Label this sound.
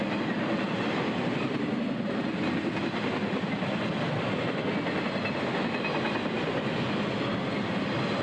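train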